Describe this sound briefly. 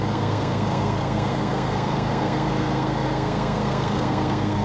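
Lawn mower engine running loud and steady, its pitch unchanging.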